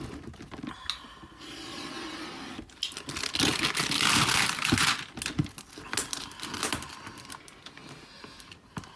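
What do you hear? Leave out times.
Packaging on a boxed RC truck being cut and torn open, crinkling and tearing in several bursts.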